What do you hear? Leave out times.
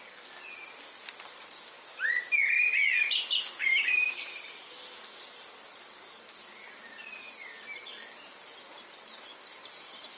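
A bird singing loudly in two bursts.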